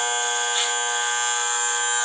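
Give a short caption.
Electric hair clippers running steadily, trimming the ends of a wig's blunt-cut bob.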